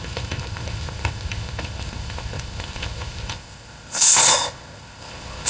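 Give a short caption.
Long flat metal kebab skewers clattering against each other and the stone tabletop as they are handled.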